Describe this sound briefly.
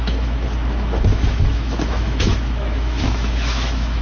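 Clear plastic shrink-wrap being cut and pulled off a small cardboard box.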